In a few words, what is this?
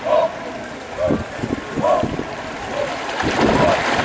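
canoe crew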